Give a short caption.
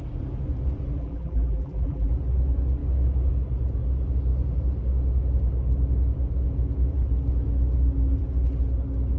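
Road and engine noise heard from inside a moving vehicle on a highway: a steady low rumble with an engine hum that slowly falls in pitch.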